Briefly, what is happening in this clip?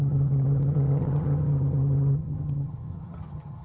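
2000 Chevrolet Silverado's 4.8-litre V8, on a partly finished 3-inch exhaust, heard inside the cab while driving, its note rising slowly under acceleration.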